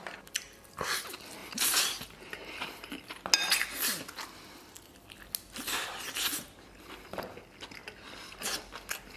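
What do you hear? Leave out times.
A person biting and chewing tender stewed lamb rib meat that comes away easily from the bone, in irregular bites and chews with short sharp clicks throughout.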